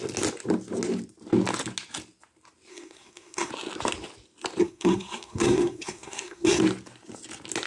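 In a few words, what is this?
plastic wrap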